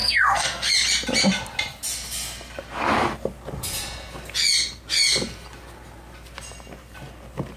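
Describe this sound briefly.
Yellow-naped Amazon parrot calling in short bursts: harsh squawks mixed with whistled notes that slide up and down.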